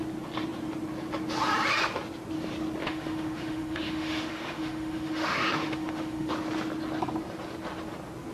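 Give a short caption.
Bungee cord being pulled through the nylon tabs of a Dive Rite Classic EXP wing's air cell.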